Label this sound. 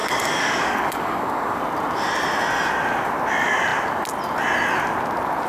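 crow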